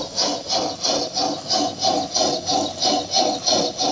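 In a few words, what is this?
model train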